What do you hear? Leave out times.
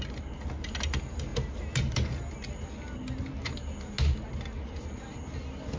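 Hard plastic parts of a DX King-Ohger combining robot toy clicking and knocking as they are handled and fitted together: an irregular scatter of sharp clicks.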